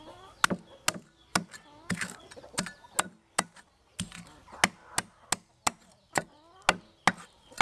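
A cleaver chopping a whole fish into pieces on a chopping block: about fifteen sharp knocks, roughly two a second, as the blade cuts through flesh and bone and hits the board.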